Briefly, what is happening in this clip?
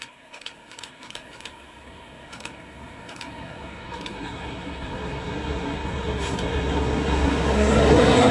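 A freight train passing close by. A run of sharp clicks comes first.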